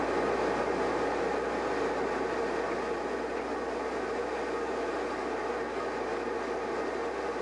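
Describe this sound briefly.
F-15 Eagle twin-turbofan jet noise on takeoff.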